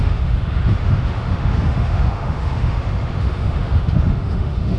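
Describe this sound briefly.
Wind buffeting the microphone of a bicycle-mounted camera while riding, a steady low rumble.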